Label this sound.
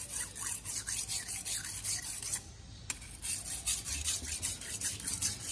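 scraping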